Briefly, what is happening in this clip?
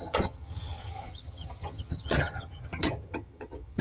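Scattered metal clicks and knocks from a ratchet and socket as a V-belt is worked onto a mower deck pulley.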